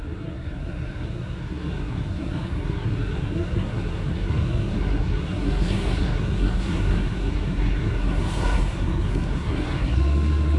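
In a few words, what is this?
vehicle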